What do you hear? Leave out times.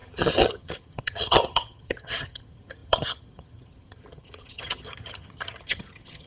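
Close-miked eating: crunchy bites and wet chewing of spiced meat, in irregular clicks and crackles.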